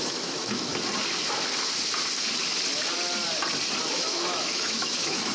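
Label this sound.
frying garlic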